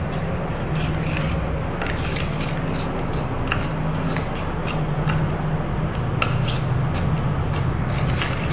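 Steel spoon scraping and clinking against a stainless-steel bowl while stirring ground spices and water into a paste, in quick irregular strokes over a low steady hum.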